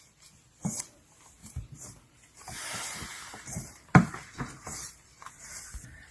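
Gloved hand rubbing butter into cake flour in a metal mixing bowl: faint rustling and scrunching of the flour, with a few soft knocks against the bowl, the sharpest about four seconds in.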